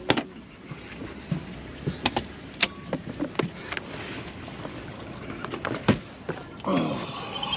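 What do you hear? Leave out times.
Scattered clicks and knocks of gear being handled on a fibreglass boat: a console storage hatch opened and a plastic tackle box picked up and carried.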